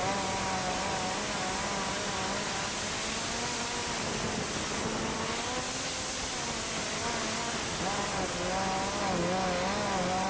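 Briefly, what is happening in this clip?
Gaerte 166 ci inline racing engine of a dirt-track midget race car at full racing speed, heard from the cockpit.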